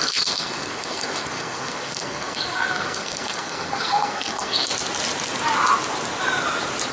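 A baby macaque biting and handling a rambutan fruit: short crackling clicks in a few small clusters, with faint short chirps between them.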